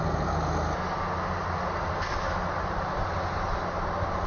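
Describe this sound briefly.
Large Case IH tractors' diesel engines running under load while pulling implements across a field, in separate clips.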